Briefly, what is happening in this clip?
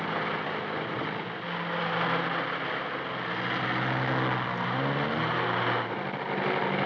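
Open two-seat sports car's engine running as it is driven, its pitch rising and falling a few times.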